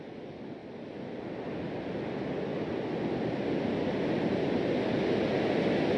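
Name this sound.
ocean waves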